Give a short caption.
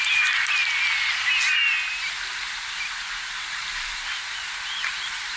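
Common greenshank calling.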